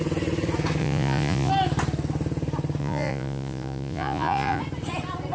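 A small motorcycle engine running close by, swelling to its loudest about a second or two in and then easing off, with several people shouting short calls over it, more of them near the end.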